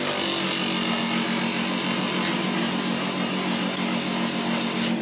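A steady machine hum, joined by a hiss that comes in just after the start and cuts off about half a second before the end, with a single sharp click about four seconds in.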